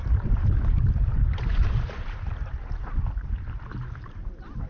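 Wind rumbling on the microphone while a stand-up paddleboard is paddled through the water, with water swishing from a paddle stroke about two seconds in. The wind rumble eases in the second half.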